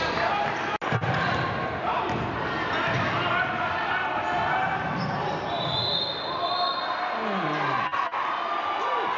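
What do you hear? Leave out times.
Live court sound of a basketball game in a gym: the ball bouncing on the hardwood, short high sneaker squeaks, and spectators' and players' voices and shouts running underneath.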